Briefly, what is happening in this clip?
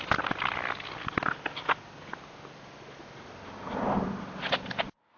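A steady machine-like hum with several held tones, over which come scattered small taps, clicks and rubbing as hands roll modelling clay and press it onto a knife handle on a cutting mat.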